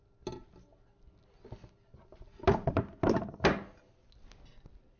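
A metal bundt cake pan and a ceramic plate knocking together as the pan is flipped over onto the plate. A few light clicks come first, then three loud knocks in quick succession a little under halfway through.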